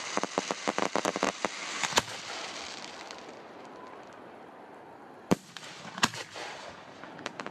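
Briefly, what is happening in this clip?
Aerial firework shells bursting.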